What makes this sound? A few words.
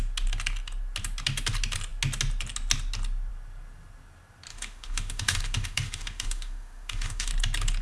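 keyboard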